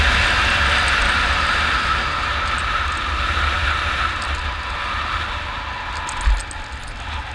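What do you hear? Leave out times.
Yamaha 600 cc motorcycle engine running as the bike rides along a gravel track.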